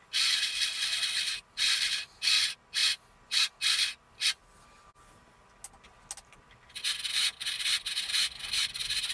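The servo motor of a Dactron Auto STAC ST1000W voltage regulator driving its variac brush in stop-start runs of rough rubbing: one long run, a quick string of short ones, then a longer run with brief breaks near the end. It is the regulator correcting as the input voltage is swept down and back up, holding its output steady.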